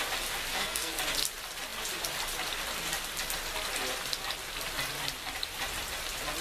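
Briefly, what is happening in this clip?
Steady rain falling, with many close drops pattering and dripping off the edge of a corrugated roof.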